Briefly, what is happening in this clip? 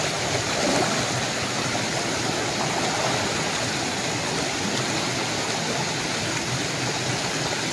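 Shallow rocky stream rushing steadily over stones.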